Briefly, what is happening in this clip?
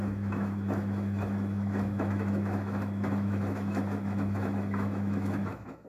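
Daewoo DWD-FT1013 front-loading washing machine turning its drum in the rinse cycle: a steady motor hum with water and wet laundry sloshing in the drum.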